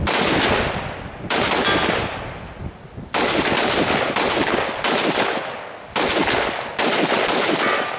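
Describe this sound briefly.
Two shooters firing semi-automatic guns, one of them an AR-style rifle: a long string of single shots at uneven spacing, often in quick pairs, each with a fading echo.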